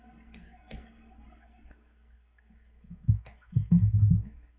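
Computer input clicks and taps at a desk while drawing digitally: scattered faint clicks, then a cluster of dull taps about three seconds in lasting around a second.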